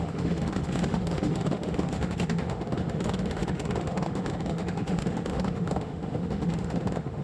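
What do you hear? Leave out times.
Offshore race powerboat's engine running at idle as the boat moves off at low speed: a steady low hum with a rapid mechanical chatter over it.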